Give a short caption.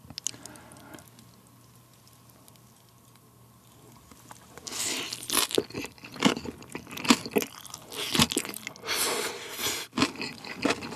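Close-miked chewing of a mouthful of kimchi with chicken and rice.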